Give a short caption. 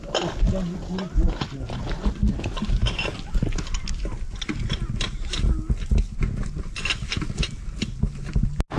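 Footsteps crunching and clattering on loose stones and dry leaves, with short clacks of stone against stone, and voices under them.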